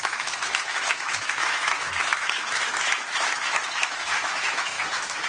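Audience applauding: many hands clapping at an even level.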